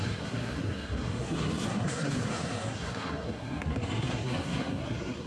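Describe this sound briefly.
BNSF intermodal freight train rolling past.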